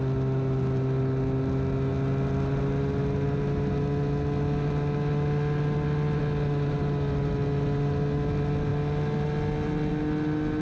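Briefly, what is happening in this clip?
Small single-cylinder engine of a bambino go-kart heard from on board the kart.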